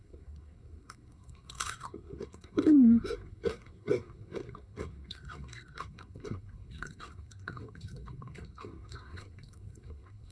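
A person chewing and crunching Jollibee Chickenjoy fried chicken with crunchy skin: irregular crunches that start about one and a half seconds in, the loudest about two and a half seconds in.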